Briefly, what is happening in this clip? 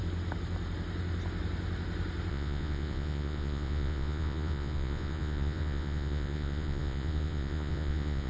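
De Havilland Dash 8-Q400's twin Pratt & Whitney PW150A turboprop engines at takeoff power on departure: a steady low propeller drone.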